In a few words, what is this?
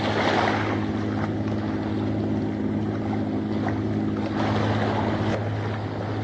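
wind and waves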